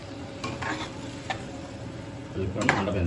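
Flat spatula stirring and scraping a pan of frying capsicum, onion and sauce, with a light sizzle underneath. The spatula knocks against the pan a few times, and the scraping and knocks come thickest about two and a half seconds in.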